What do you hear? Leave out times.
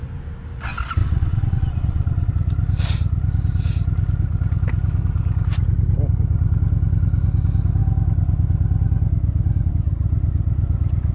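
Honda Shadow Phantom's 745 cc V-twin engine running as the motorcycle is ridden.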